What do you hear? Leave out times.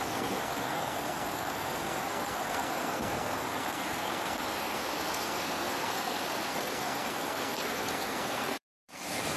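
Heavy rain falling in a steady rush, mixed with running water.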